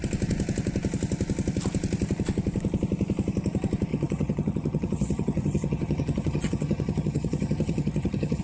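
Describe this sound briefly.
A small engine running steadily.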